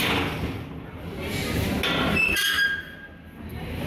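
Steel clanking as the cook-chamber door and expanded-metal grates of a propane-tank smoker are handled: a sharp clank at the start, then a cluster of clinks with a brief metallic ring about two seconds in.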